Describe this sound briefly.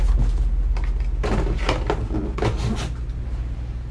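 Light clicks and rustles of hands handling a trading-card box and a pen, scattered irregularly over a low steady hum.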